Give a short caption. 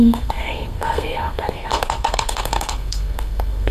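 Long acrylic fake nails tapping rapidly on the plastic lid and sides of a body cream tub, a quick run of light clicks. The tapping comes in bursts, with pauses between them.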